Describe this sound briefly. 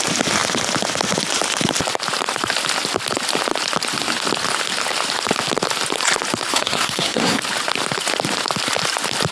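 Heavy rain falling on a lake's surface, a dense, steady patter of drops.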